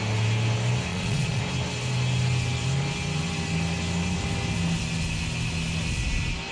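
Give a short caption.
Corded circular saw running at full speed and cutting through a black plastic sheet: a steady motor whine over the rasp of the blade chewing plastic.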